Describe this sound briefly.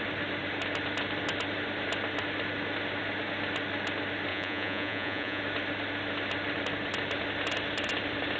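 Farm machine working in a field: its engine runs steadily with a steady hum, while its moving parts give scattered clicks and rattles.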